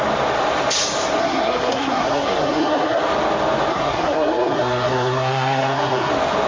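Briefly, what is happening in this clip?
2011 New Flyer Xcelsior XD40 bus's Cummins ISL9 diesel engine and drivetrain running steadily under way.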